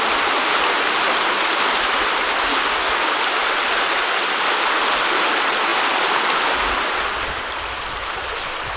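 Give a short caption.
A fast-running brook rushing over rocks, a steady wash of water noise.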